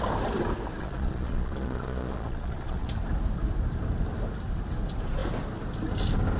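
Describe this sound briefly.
Small motor boat's engine running steadily under wind and water noise.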